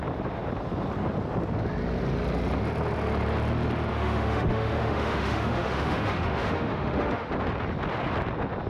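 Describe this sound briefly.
Car engine and road noise under heavy wind buffeting on the microphone; the engine's pitch climbs several times, dropping back between climbs, as the car accelerates through the gears.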